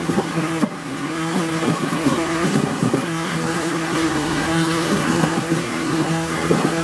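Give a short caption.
Tow boat's engine running steadily under way, a constant even hum, over a steady rush of wind and churning wake water.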